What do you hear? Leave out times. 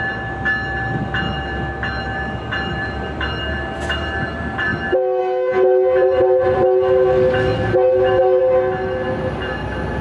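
Metrolink commuter train passing, its bell dinging rapidly.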